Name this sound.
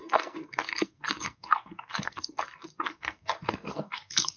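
chewing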